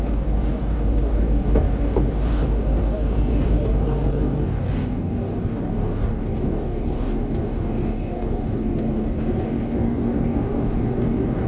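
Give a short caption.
Diesel locomotive's engine running as it moves slowly past, hauling a dead steam locomotive.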